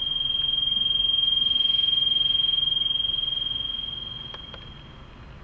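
A single steady high-pitched tone swells in, holds, and fades away about five seconds in. Two faint clicks sound near the end of the fade.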